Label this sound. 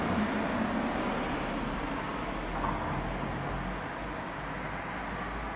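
road traffic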